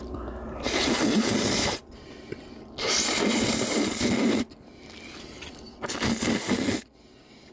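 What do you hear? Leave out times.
Noodles with cabbage and chili pepper dadaegi being lifted and tossed in an earthenware ttukbaegi pot.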